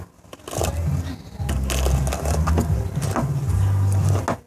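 Handling noise: a few light knocks and ticks with some rustling as things are touched, over a steady low hum. Twice, near the start and just before the end, it all drops out almost to silence.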